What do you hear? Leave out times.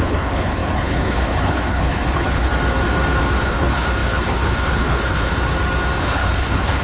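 Ship's engine-room machinery running: a loud, steady low rumble with several constant hum tones over it.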